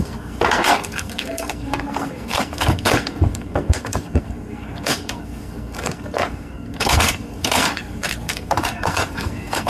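Irregular sharp clicks and knocks close to the microphone, in quick clusters with short pauses: handling noise as a person in a faux-fur coat moves against the phone.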